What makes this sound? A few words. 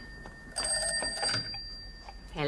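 telephone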